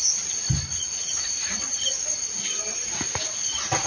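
Crickets chirping, a steady high-pitched trill, with a few faint soft knocks about a second in.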